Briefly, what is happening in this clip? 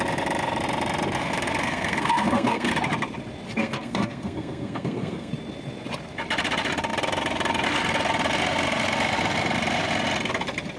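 Backhoe loader diesel engines running while the machines dig and load. The sound cuts abruptly a few times.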